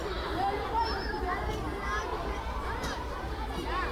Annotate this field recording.
Sounds of the Neufbois school, where children are playing.